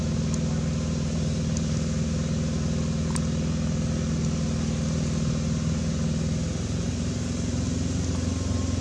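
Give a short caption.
A steady low engine hum with even, unchanging tones that shift pitch in steps a few times.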